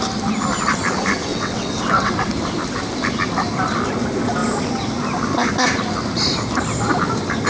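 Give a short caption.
Mallard hen and ducklings calling: short, soft calls scattered through.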